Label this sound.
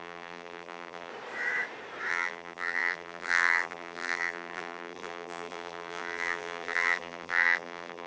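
bird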